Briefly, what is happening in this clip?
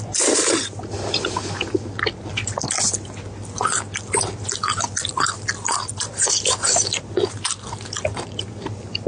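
Close-miked eating: glazed roast meat being torn and bitten off a large bone and chewed, in irregular bursts with short pauses between them.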